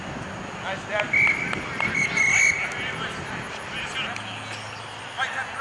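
Referee's whistle blown in a few short, broken blasts about a second in, with brief distant shouts from players near the end.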